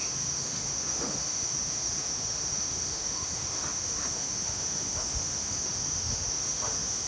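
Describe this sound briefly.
Steady, high-pitched chorus of insects droning without a break, with a few faint clicks.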